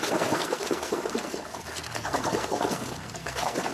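Rapid, continuous splashing and sloshing of water as a hand swishes and scrubs a plastic toy dump truck under the surface to wash mud off it.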